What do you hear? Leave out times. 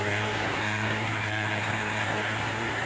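Diesel engine of a PC20 mini excavator running steadily, a constant low hum that holds level without a break.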